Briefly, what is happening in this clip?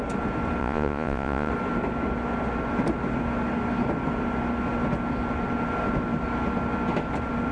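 JR 205 series 600-subseries EMU motor car MoHa 204-602, which carries traction motors with external cooling fans, running at a steady speed. A steady high whine sits over the motor and rail noise.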